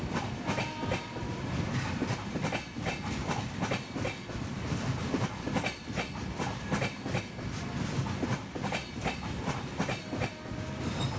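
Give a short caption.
Coaches of an AC express train rolling past at speed, the wheels clattering over rail joints in a fast, irregular clickety-clack.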